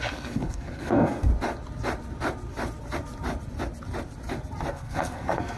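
Plastic tank nipple being twisted by hand into its hole in a plastic water tank: a run of short rubbing clicks of plastic against plastic and the rubber washer, several a second, with one louder knock about a second in.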